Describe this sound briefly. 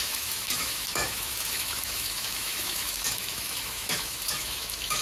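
Sliced onions and whole spices sizzling steadily in hot mustard oil in a metal kadai, with a metal spatula scraping and knocking against the pan now and then as they are stirred.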